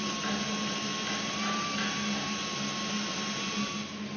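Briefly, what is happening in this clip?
A power tool running steadily with a hissing noise and a steady whine that wavers slightly in pitch.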